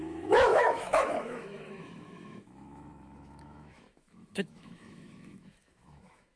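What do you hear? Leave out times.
Two large female shepherd dogs growling at each other in a squabble.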